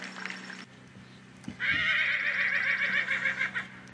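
A horse whinnying once, a quavering call of about two seconds that begins a little under halfway in.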